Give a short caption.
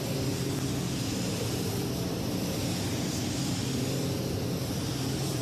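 Automotive paint spray gun hissing as compressed air atomises the paint, over the steady hum of the spray booth's fans.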